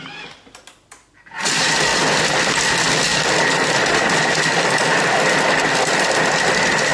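Thermomix food processor running at speed 5, its blades chopping raw broccoli, red pepper and apple: a loud steady high whine over a dense clatter, starting about one and a half seconds in and stopping abruptly near the end.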